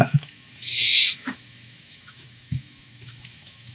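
A man's brief hesitant 'uh', then a quiet room with a short hiss about a second in, a small click and a soft knock.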